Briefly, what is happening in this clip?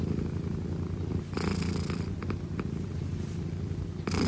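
Domestic cat purring close to the microphone.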